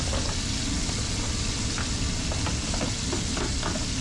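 Pimento peppers and onion sizzling as they fry in coconut oil in a pot, with a handful of short clicks from stirring against the pot. A steady low rumble runs underneath.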